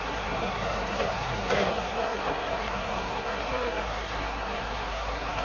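Forestry harvester's diesel engine running steadily, with a held mid-pitched hum, as the boom and harvester head move among the trees. One sharp knock comes just before two seconds in.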